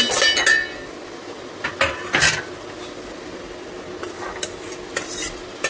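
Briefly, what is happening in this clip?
Stainless-steel bowls clinking and tapping against a steel plate as dry ingredients are tipped out and mixed together.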